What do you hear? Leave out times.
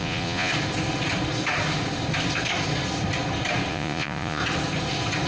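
Miele PT 5136 tumble dryer running: a steady hum of the motor and drum, with irregular clicks and knocks from laundry tumbling inside.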